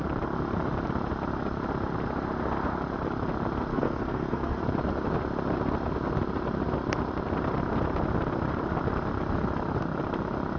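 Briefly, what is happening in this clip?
Tao Tao TBR7 motorcycle's small single-cylinder engine running steadily under way.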